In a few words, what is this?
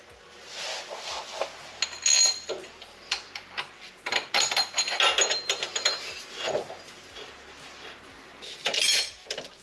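ratchet wrench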